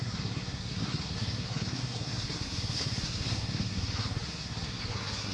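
A small engine running steadily, a low, even pulsing that holds through the whole stretch.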